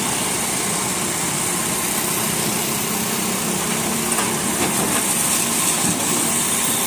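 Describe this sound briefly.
Diesel engine of a Doosan DX140W wheeled excavator running steadily while it works its boom and bucket.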